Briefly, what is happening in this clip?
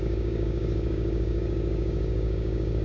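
2011 Subaru WRX hatchback's turbocharged flat-four idling steadily through a Nameless Performance 5-inch axleback muffler, shortly after a cold start in freezing air.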